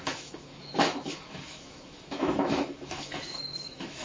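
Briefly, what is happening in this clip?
Soft bread dough being kneaded by hand on a tabletop: about four dull thumps and slaps as it is lifted, folded over and pressed down.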